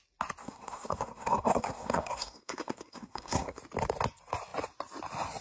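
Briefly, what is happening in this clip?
A cat biting and clawing at the torn edge of a hole in a paper sheet: irregular crunching, tearing and quick clicking strokes.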